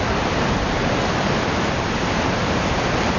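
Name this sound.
wind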